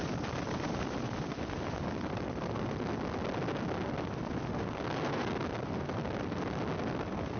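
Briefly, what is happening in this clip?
Wind rushing over the microphone and road noise from moving at downhill speed on asphalt.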